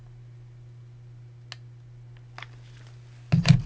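A steady low hum with a couple of faint clicks, then a quick cluster of loud knocks and taps near the end as small craft tools are handled on the desk.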